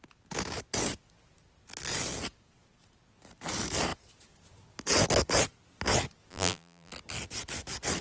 Sound effects > Objects / House appliances
nagu vīle / nail file
Household objects for sound recognition game
household, recording